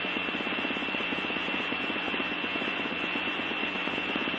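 Fire dispatch radio channel with no one talking: steady static hiss, with a steady high tone and a fast, low buzz running under it.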